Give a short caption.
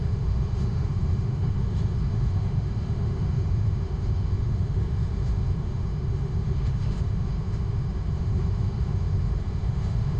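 Z 20500 double-deck electric train running along the line, heard from the driver's cab: a steady low rumble with a steady hum above it and occasional sharp clicks from the wheels.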